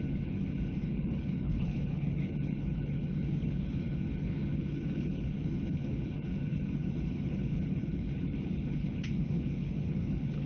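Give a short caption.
Cabin noise of a Boeing 737-800 taxiing after landing, its CFM56-7B engines at idle: a steady low rumble with a constant hum. There are a couple of faint clicks.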